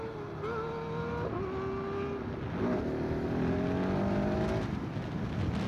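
KTM 690 SMC R single-cylinder engine accelerating on the road, its note climbing in pitch with a few breaks as it changes gear, then steadying. Near the end the throttle eases and the engine fades into wind rush.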